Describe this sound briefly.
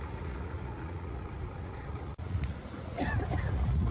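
Wind buffeting the microphone as a steady low rumble.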